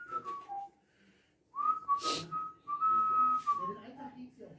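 A person whistling a tune in held notes, stepping down in pitch at the start and picking up again after a short pause. A short clatter sounds about two seconds in.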